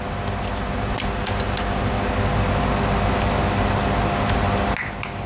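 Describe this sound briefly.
Small screwdriver working the screws of a plastic handheld RF remote control's cover, with a few light clicks of plastic and metal as the casing is taken apart.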